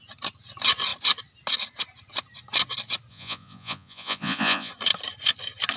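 A machete blade shaving and scraping along the edge of a wooden board, in quick repeated strokes, about three a second.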